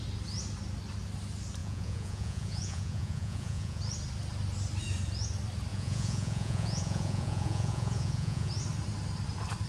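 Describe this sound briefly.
Outdoor ambience.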